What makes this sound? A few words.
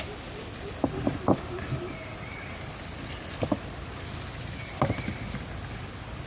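insect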